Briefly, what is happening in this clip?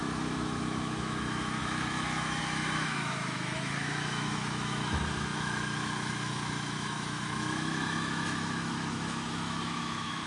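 Small motor scooter engine running as it pulls away.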